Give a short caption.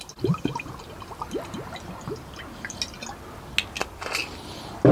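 Hands mixing and squeezing pieces of raw meat with sliced onions in a metal bowl: wet squelching in bursts.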